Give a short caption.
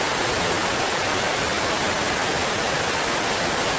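Small waterfall: water cascading over rocks, a steady, unbroken rushing.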